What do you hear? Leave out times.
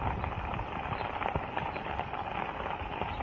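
Steady rain falling with a dense patter of drops, mixed with footsteps of someone walking through the garden mulch.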